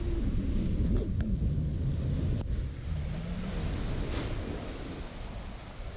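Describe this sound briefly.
Wind buffeting the microphone over waves washing against the breakwater's boulders. A low hum rises and falls in pitch in places.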